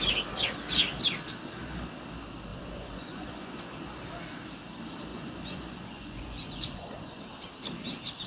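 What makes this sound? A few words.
sparrow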